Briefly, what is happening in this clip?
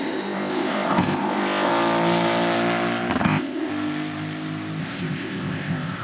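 Maserati MCXtrema's 3.0-litre twin-turbo V6 accelerating hard, its pitch climbing through the gears with quick upshifts: two in the first pull.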